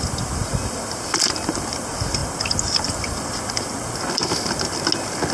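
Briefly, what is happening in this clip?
Seawater splashing and sloshing in a bucket holding freshly caught horse mackerel.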